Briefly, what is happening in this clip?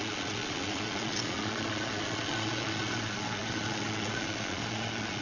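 A steady machine hum with a low, even pitch, like a motor-driven fan or air-conditioning unit.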